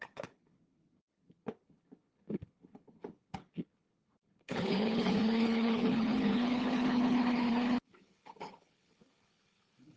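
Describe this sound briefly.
Steel bowls and utensils clinking and clattering.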